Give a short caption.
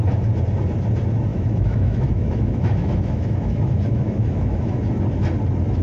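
Blackpool tram 715 running along the rails, heard from on board: a steady low rumble of the moving tram.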